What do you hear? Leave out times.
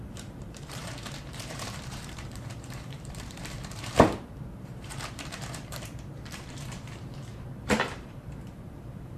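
Cardboard box and plastic packaging handled while accessories are taken out: rustling and crinkling in several bursts, with two sharp knocks.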